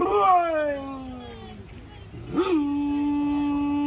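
A voice singing out long calls: one that rises and slides slowly down, then, about two and a half seconds in, a call that rises and settles into a long held note. It is a coconut climber's singing signal that someone is up the palm, warning those below of falling coconuts.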